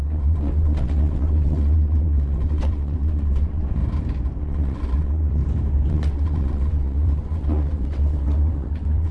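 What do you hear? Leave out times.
Cabin of a Setra S 416 UL business coach under way: a steady low engine and road rumble with scattered creaks and rattles from the interior fittings.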